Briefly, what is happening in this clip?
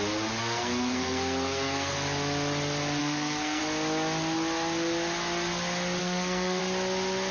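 BMW F80 M3's twin-turbo straight-six, Stage 1 remapped and breathing through an Armytrix valved cat-back exhaust, making a full-throttle pull on a chassis dyno.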